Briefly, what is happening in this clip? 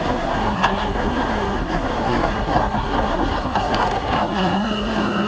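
Cross-country rally car's engine running hard on a special stage, its pitch climbing and dropping again and again as the driver accelerates, shifts and lifts. A steady rush of tyre and road noise runs underneath.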